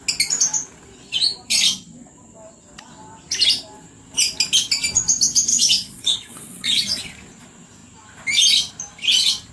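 A flock of lovebirds giving shrill, chattering calls in short bursts, several clusters of rapid calls with quieter gaps of about a second between them.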